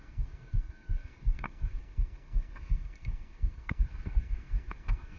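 Mountain bike rolling over a bumpy dirt track, heard through a handlebar-mounted camera: irregular low thuds and rumble as the bars jolt, with a few sharp clicks.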